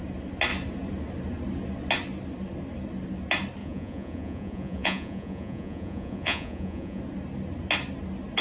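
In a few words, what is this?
metronome; service bell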